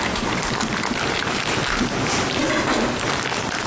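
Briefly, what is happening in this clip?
Crinkling and rustling of a vacuum-sealed plastic pack as a knife slits it open and gloved hands pull the sliced bacon out, a dense crackle of many small clicks.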